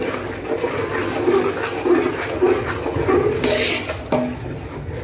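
A metal ladle scraping and knocking against a large aluminium cooking pot as thick masala is stirred, with a brief louder hissing scrape about three and a half seconds in.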